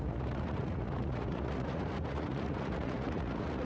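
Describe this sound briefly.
Wind buffeting the microphone aboard a moving ferry: a loud, steady rumble, with the ferry's engine and water beneath it.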